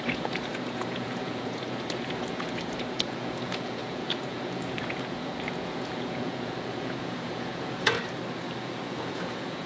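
Cooking sounds in a restaurant kitchen: a steady wet, liquid sound with scattered small clicks, and one sharp knock about eight seconds in.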